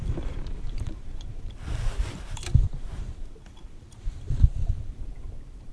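Handling noise in an aluminum boat: rustling and several dull knocks, with a short hiss about one and a half seconds in and a sharp click at the very end.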